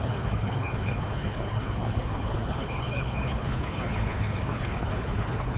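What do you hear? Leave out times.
Steady low rumble of distant road traffic.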